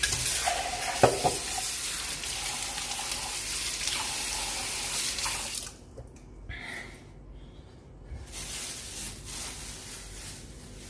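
Water running from a tap into a sink for about six seconds, with a knock about a second in. It then runs again, more quietly, for a couple of seconds.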